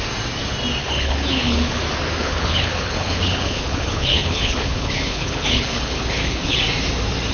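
Short high chirps from purple sunbirds at the nest, one every second or so, over a steady background hiss.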